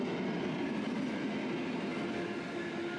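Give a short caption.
ER9T electric multiple unit passing close by at speed.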